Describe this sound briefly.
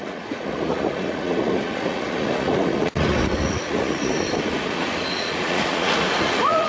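Passenger express train running, heard from an open coach doorway: steady wheel-on-rail rumble and clickety-clack.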